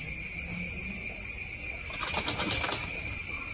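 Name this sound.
bird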